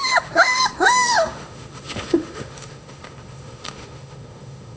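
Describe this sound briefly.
Miniature dachshund puppy yipping and whining in play.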